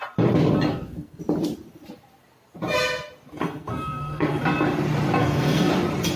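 Metal clanks and knocks of a power tiller's steel fan cowl and a ring spanner being handled on a wooden workbench, the loudest about half a second in. A brief pitched tone sounds about three seconds in, and a steady rough scraping noise runs through the last couple of seconds.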